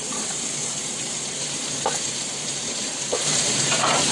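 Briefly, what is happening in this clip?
Marinated chicken pieces sizzling in hot oil and onion-tomato masala in a pressure cooker.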